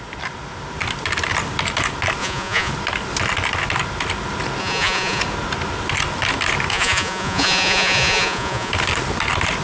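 Typing on a computer keyboard: quick, irregular key clicks, over a faint steady hum.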